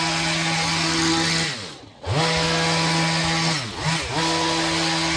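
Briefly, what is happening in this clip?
Petrol hedge trimmer's engine running at high revs while trimming a hedge.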